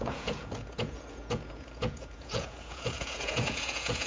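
Breville Barista Express espresso machine ticking about four times a second, then its steam wand opens about three seconds in and a hiss builds.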